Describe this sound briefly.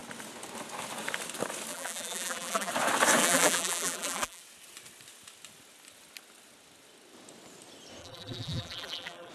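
Mountain bike tyres rolling over dry leaf litter and dirt, with many small crackles. It grows louder as the riders come close.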